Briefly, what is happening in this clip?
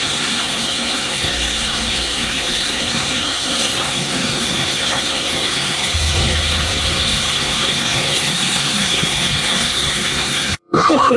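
Bathroom sink faucet running in a steady stream into the basin.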